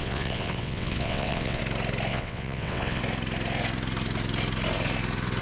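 A small engine running steadily with a low, even hum, dipping briefly about two and a half seconds in.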